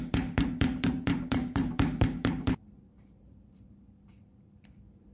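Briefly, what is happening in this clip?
A small hammer tapping a punch to drive a brass part onto the steel shaft of a clock gear resting on a metal block.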